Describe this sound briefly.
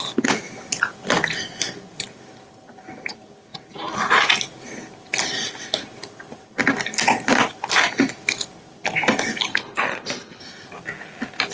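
A spoon scraping and clicking against a bowl of ice cream, with chewing and mouth sounds, in short irregular bursts separated by quiet gaps.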